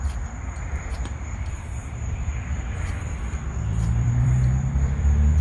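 Steady high-pitched insect chirring, broken by a few short sharp scrapes or clicks. A low hum rises over the last couple of seconds.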